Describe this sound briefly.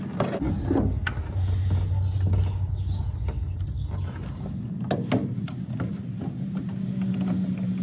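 Scattered metallic clicks and clinks of a small ratchet and hand tools loosening the hose clamps on a truck's inline fuel filter, over a low steady hum.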